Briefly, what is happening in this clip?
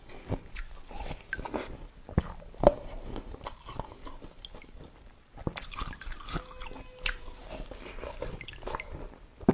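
A block of cola-soaked ice being bitten and chewed, with many sharp, irregular crunches and quieter chewing between them.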